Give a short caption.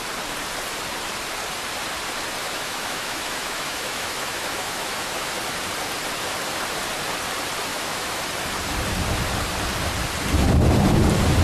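Thunder rolling over steady rain.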